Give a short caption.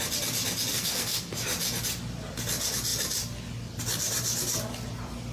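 Hand nail file rubbing across acrylic nails, in several short bursts of quick back-and-forth strokes.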